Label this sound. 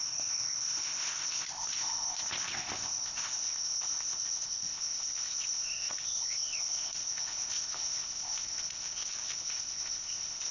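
insects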